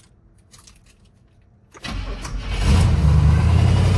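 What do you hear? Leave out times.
Cold start of a 1969 Chevrolet Corvette's carbureted 350 cubic-inch small-block V8 breathing through Sanderson headers.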